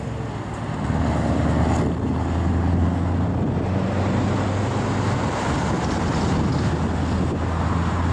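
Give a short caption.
Scania truck's diesel engine pulling a loaded container trailer.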